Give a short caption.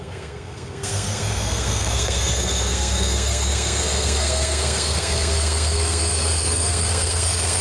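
Diesel locomotive hauling double-deck passenger coaches away from a station.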